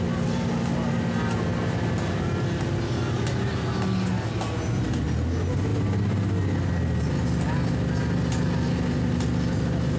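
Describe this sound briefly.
Cummins NT855 six-cylinder diesel engine of an MCW 302 diesel railcar droning steadily under way, heard from inside the passenger cabin.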